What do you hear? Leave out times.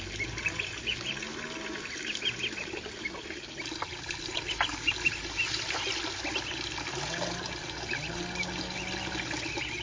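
A flock of goslings peeping continuously, many short high chirps overlapping while they feed, over a steady sound of water running into a small pond.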